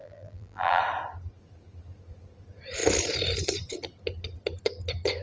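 A woman's hard breathing: a sigh-like breath out about a second in, then a louder hissing gasp around three seconds in, followed by a run of quick clicks. It is the breathing of a mouth burning from a very hot chili chip.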